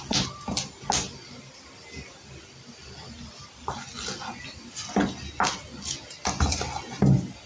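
Thick puff puff batter being beaten by hand and spoon in a glass bowl: a string of short slaps and knocks against the bowl, several close together at first, then a lull, then more from about five seconds in, the loudest near the end.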